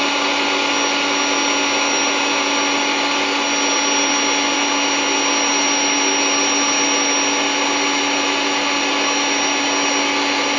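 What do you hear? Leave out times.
The built-in electric pump of a SoundAsleep Dream Series queen air mattress running steadily as it inflates the bed.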